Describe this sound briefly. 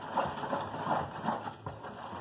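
Spatula stirring hot water and powdered laundry detergent in a plastic bowl, a continuous irregular swishing as the powder is dissolved.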